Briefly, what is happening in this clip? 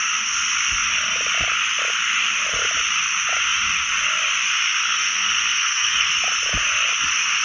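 Narrow-mouthed frogs (ueng) calling in a breeding chorus.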